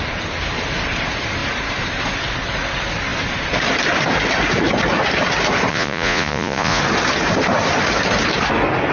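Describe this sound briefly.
Heavy hail and rain pelting down, a loud dense hiss of countless small impacts.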